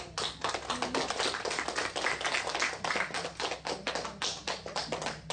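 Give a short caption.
A small audience applauding.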